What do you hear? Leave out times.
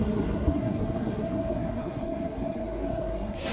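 Bucharest Metro train standing at the platform with doors closed: a steady low rumble with a constant hum tone.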